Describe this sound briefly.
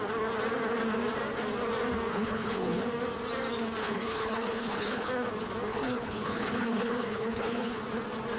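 A colony of honeybees buzzing in a steady hum that wavers slightly in pitch.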